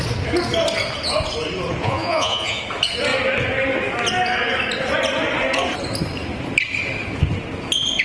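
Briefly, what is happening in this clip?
Basketball scrimmage on a hardwood gym floor: the ball bouncing and players and coaches calling out and chattering, all echoing in a large practice gym.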